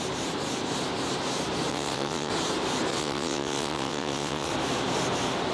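Whiteboard marker rubbing across the board in writing strokes, over a steady rushing background noise.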